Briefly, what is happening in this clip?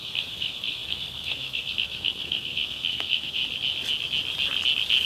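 A frog chorus: a steady, fast-pulsing high trill of many calling frogs.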